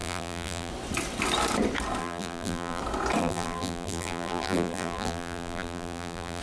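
Plastic soda-maker bottles being handled on a counter: a series of short knocks and clicks, the loudest about three and a half and nearly five seconds in, with some liquid poured into the bottle.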